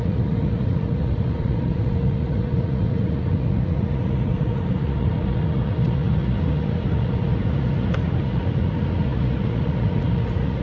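Airliner cabin noise in flight: a steady low rumble of engines and airflow, with a constant hum-like tone over it.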